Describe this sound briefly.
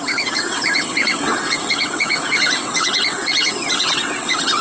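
Birds chirping and calling in an outdoor rural soundscape, over a steady high-pitched whine.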